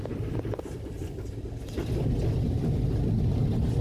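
E2 Class tram running, heard from inside the cabin: a steady low rumble of its wheels and running gear on the rails, with a few light clicks about half a second in, growing louder after about two seconds.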